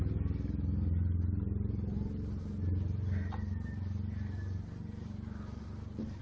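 A motor vehicle's engine passing close by, loud at first and fading away over the next few seconds.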